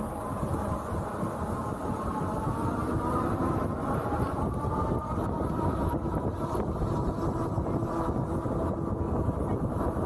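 Ariel Rider Kepler V2 electric bike ridden at a cruise: steady rushing wind and tyre noise with a faint, even motor whine.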